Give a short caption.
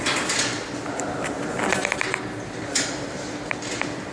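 Scattered metallic clicks and knocks from stainless-steel conveyor parts being handled and fitted to a packaging machine.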